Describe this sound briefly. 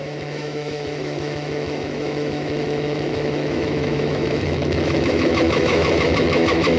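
A running engine fading in and growing steadily louder.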